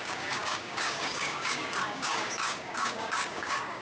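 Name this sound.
fish scaler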